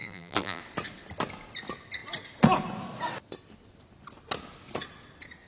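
Badminton rally in an indoor hall: sharp racket strikes on the shuttlecock with short squeaks of court shoes between them. The loudest strike comes about two and a half seconds in, and the hits stop soon after.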